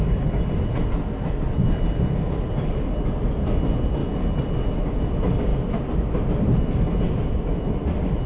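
R42 subway car running along the track: a steady rumble of wheels and running gear, with scattered clicks over rail joints and a faint high whine that comes and goes.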